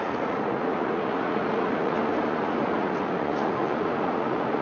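Steady hum of city traffic, a continuous wash of passing cars with no single event standing out.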